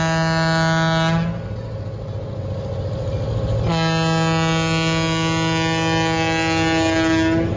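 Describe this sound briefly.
A freight train's hopper cars roll past with a steady rumble of wheels on rail.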